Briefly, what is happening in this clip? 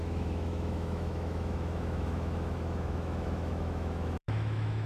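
Steady drone of a small propeller plane's engine heard inside the cabin in flight.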